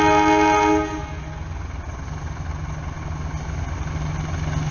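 Indonesian CC 201 diesel-electric locomotive (GE U18C) sounding its horn, a chord of several steady tones that cuts off about half a second in. After that comes the rumble of its engine and the train, slowly growing louder as it approaches.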